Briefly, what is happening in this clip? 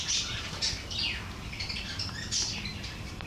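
Small birds chirping in short, irregular calls throughout.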